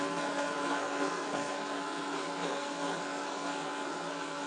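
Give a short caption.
Steady whine and hum of a high-power TV transmitter's cooling blowers running while the transmitter is on air.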